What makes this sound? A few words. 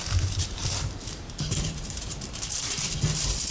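aluminium foil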